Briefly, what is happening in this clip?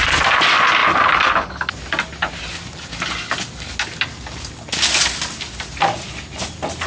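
Hand tool work on a build.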